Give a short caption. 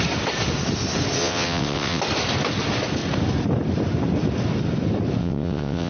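Passenger train running at speed, heard from inside a coach: a steady rumble with wheels clicking over the rail joints.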